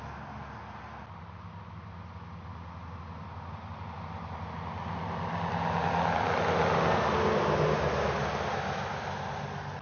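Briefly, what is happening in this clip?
Semi-trailer trucks passing one after another on a highway: tyre and engine noise swells and fades with each pass.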